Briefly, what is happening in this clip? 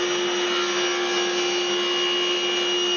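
Woodworking router running at a steady high-pitched whine while wood is fed past the bit, cutting moulding.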